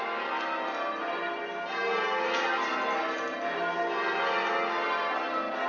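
Church tower bells being rung in change ringing: a continuous run of overlapping bell strokes, the peals following one another in rapid succession. The ringing cuts in suddenly just after the start.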